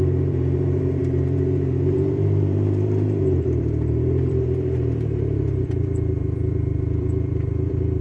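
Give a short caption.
Utility vehicle's engine running at low speed.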